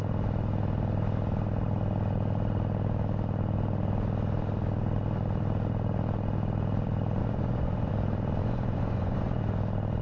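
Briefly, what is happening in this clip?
Motorcycle engine running at a steady cruise, an even low drone that holds one pitch.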